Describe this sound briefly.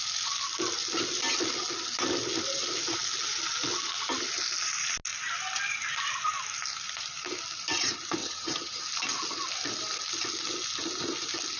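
Sliced chilies, garlic and shallots sizzling in hot oil in a wok while being stir-fried until the chilies wilt. A metal spatula scrapes and clicks against the pan at irregular moments.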